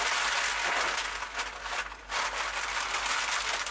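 A sheet of baking paper crinkling and rustling as it is folded and wrapped around a meat roast, in irregular bursts with a short lull about two seconds in.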